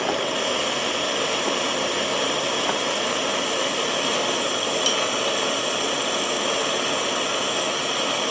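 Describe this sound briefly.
Handheld butane torch flame hissing steadily as it melts 925 silver scrap in a ceramic crucible.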